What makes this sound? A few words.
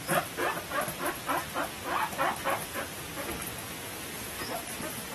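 rat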